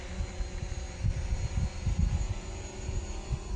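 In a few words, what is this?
wind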